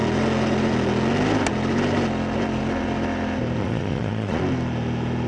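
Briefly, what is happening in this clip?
Honda Africa Twin motorcycle engine running under way.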